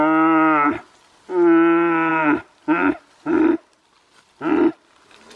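Red deer stag roaring in the rut: two long, deep roars about a second each, followed by three short grunts.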